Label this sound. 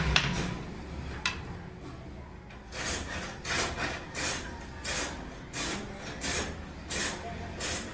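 wood rubbing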